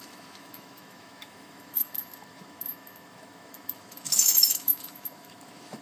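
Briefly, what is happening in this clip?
Metallic jingling from a dog's collar hardware and chain as the dog moves its head.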